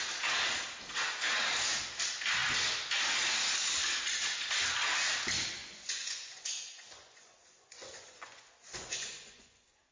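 German Shepherd scratching and pushing at a window, its claws scraping and knocking against the glass and frame in a dense run of scrapes and taps. The noise thins out and fades away near the end.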